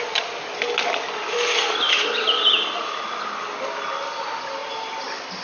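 A couple of sharp taps and a short scraping from a knife being worked by hand, then a quiet outdoor background.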